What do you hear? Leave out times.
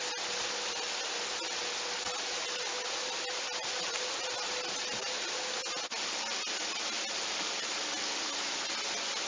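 A steady, even hiss with a faint steady hum underneath and a few faint clicks here and there.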